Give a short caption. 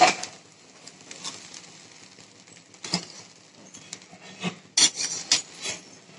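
Metal spoon stirring and scraping cooked khichuri rice in a metal pan, a string of short scrapes and light clinks.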